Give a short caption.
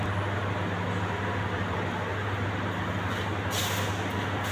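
Steady low machine hum over an even rushing noise, like a fan or motor running.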